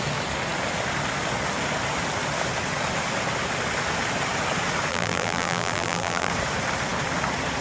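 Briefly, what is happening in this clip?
Small woodland waterfall splashing down a bank into a shallow pool, a steady rushing of water.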